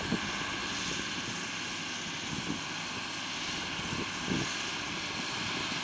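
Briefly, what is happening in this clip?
Fendt tractor's diesel engine running steadily as it pulls a HAWE solid-manure spreader that is spreading, with a few dull thumps scattered through.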